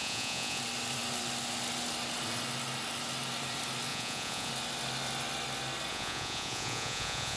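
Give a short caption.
Homemade CNC milling machine running, its spindle driving an end mill through a clamped plate: a steady mechanical hum.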